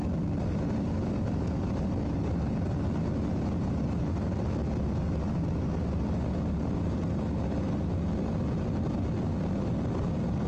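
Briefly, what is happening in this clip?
Airbus A321 jet engines and airflow heard inside the cabin from a window seat over the wing, as the airliner climbs after takeoff. A loud, steady, even rumble with a faint hum on top, unchanging throughout.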